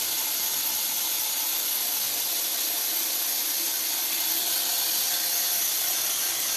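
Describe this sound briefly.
Kärcher K5.20 pressure washer with a wet-sandblasting lance running, its jet of water and sand hissing steadily against painted sheet metal as it strips oil paint and varnish down to bare metal.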